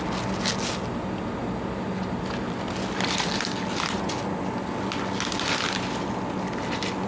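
Kitchen clatter: several sharp clinks and scrapes, bunched about halfway through, over a steady kitchen hum.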